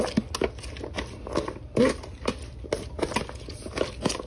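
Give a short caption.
A utensil stirring and tossing chopped conch salad in a bowl.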